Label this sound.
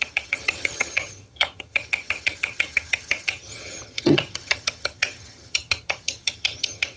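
kissing sounds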